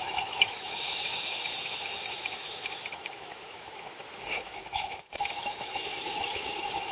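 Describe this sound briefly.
Underwater sound of a scuba diver breathing through a regulator.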